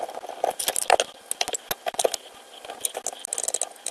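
Scattered light clicks and rattles of hands handling a hobby balance charger: plastic plugs and leads being moved and the charger's buttons pressed, the loudest click about a second in.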